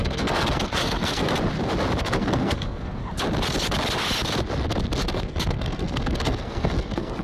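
Loud wind buffeting the microphone on a speedboat running at speed, a continuous rushing roar broken by many short buffets, with the boat's rush over the water mixed in beneath.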